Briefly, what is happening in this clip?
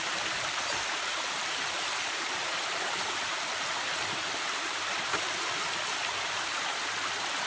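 Steady rush of a small waterfall and stream running over rocks.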